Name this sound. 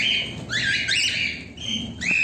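cockatiel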